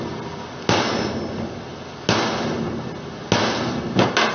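Rubber mallet blows driving a mower deck spindle assembly together with a large socket: three firm strikes about a second and a half apart, each with a short ring, then two lighter quick taps near the end.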